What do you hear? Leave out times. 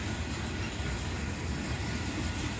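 Freight cars of a slow-moving manifest train rolling past: a steady low rumble of steel wheels on rail with a few clanks.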